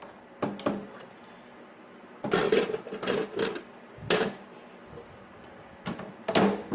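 Knocks and clattering bumps from handling the opened microwave oven's metal cabinet on a wooden bench, in four short clusters.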